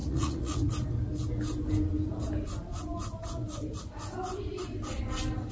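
Karve Christopher Bradley safety razor with a vintage Personna blade scraping through stubble on the upper lip in short, quick strokes, about three a second, faint.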